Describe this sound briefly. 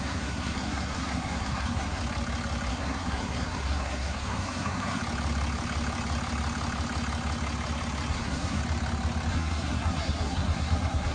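PACCAR diesel truck engine idling steadily, heard close up in the open engine bay.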